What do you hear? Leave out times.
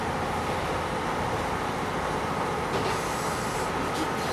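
Diesel railcar running along the line, a steady engine drone with wheel and rail noise, heard from inside the car, with occasional faint clicks.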